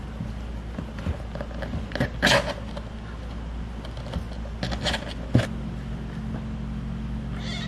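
Young kittens mewing in a few short high calls, the loudest about two and a half seconds in and a fainter one near the end.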